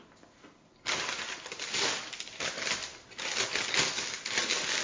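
Crinkling paper snack bag and crunching chocolate-covered potato chips. A dense run of crackles starts about a second in and carries on.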